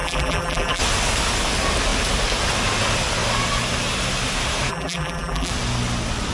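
Kenworth W900 heavy rotator tow truck's diesel engine running as it drives slowly across a wet lot, its low hum coming through more clearly about halfway through, under a steady hiss of rain and wet ground.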